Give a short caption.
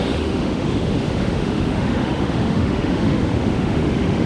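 Heavy ocean surf: strong waves breaking and foamy water washing up the beach, a steady loud rush without a break.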